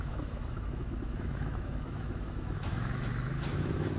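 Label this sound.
motorcycle engine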